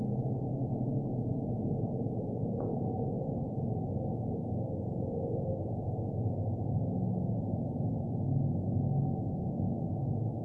Donut No., St. Louis, Missouri, USA - Donut No. 3
Geophone recording from Donut No. 3 by Fletcher Benton at Laumeier Sculpture Park captures heavy freeway traffic nearby.